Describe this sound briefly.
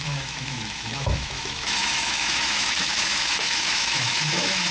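Chicken tenderloin pieces sizzling in olive oil in a nonstick frying pan, stirred with a wooden spatula.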